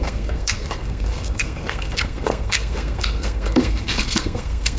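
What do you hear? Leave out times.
Close-up eating sounds: chewing and mouth clicks while food is taken up by hand.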